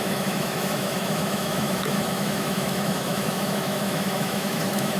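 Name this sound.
paper rustling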